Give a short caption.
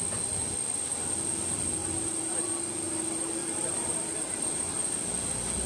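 Steady loud machine noise of aircraft ground equipment on an airport apron.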